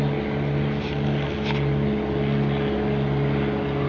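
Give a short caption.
Small tractor engine idling steadily.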